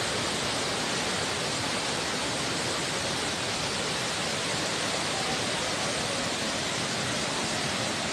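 Iguazu Falls' water rushing down, heard as a loud, steady, even wash of noise with no change.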